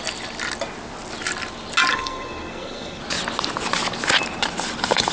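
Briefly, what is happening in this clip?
Water poured from a metal mess tin into a griddle pan of noodles.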